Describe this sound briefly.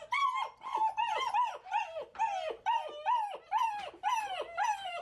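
Doberman pinscher puppies whining and crying in a wire crate.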